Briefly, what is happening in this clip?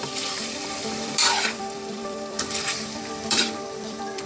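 Chicken pieces in tomato sauce sizzling in a wide metal wok as they are stirred with a metal spatula, the spatula scraping and clinking against the pan many times.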